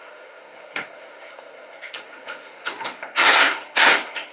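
Hand ratchet clicking in two short, loud bursts a little over half a second apart, near the end, as it runs the alternator bracket bolt into the cylinder head. A few light metal ticks come before it.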